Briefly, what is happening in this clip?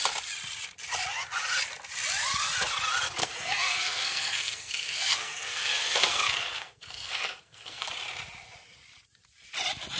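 Toy RC rock crawlers' small electric motors and plastic gearboxes whining, rising and falling in pitch as they drive and stop, with wheels scraping through sand. The sound cuts out suddenly several times.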